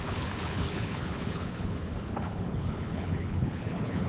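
Wind buffeting the microphone over small waves washing onto the shore, a steady noise with a heavy low rumble. A few faint clicks sound over it.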